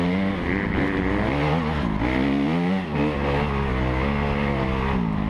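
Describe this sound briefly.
Honda CRF250R's single-cylinder four-stroke engine running close to the microphone, its pitch repeatedly rising and falling as the throttle is worked while the dirt bike is ridden along a trail.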